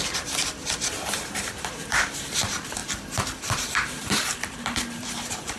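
Crochet hook being pushed and worked through the punched holes of a paper plate to widen them: a string of irregular sharp clicks and scratchy paper sounds, the loudest about two seconds in.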